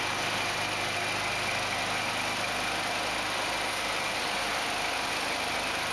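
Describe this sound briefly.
Heavy-haulage prime mover's diesel engine running steadily at low revs, without any rise or fall.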